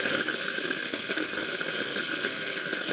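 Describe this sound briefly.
Electric mini food chopper grinding dried shrimp in its glass bowl.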